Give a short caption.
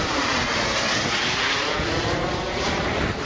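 Twin model-jet turbines of a scratch-built de Havilland DH110 in flight.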